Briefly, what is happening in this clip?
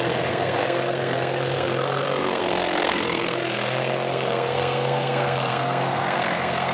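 Mega mud truck engines running hard as the trucks race down a dirt track: a loud, steady engine note that dips and rises slightly in pitch.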